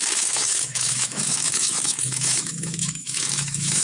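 Crinkly wrapping rustling and crackling in the hands as a pair of sunglasses is unwrapped, in irregular bursts.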